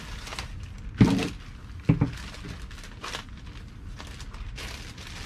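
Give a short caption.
Scissors cutting through a thick plastic contractor bag, with the plastic crinkling in short bursts.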